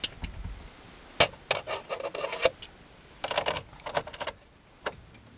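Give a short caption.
Subaru Forester's 2.0-litre flat-four boxer engine started from cold at about −7 °C. Sharp clicks and knocks come first.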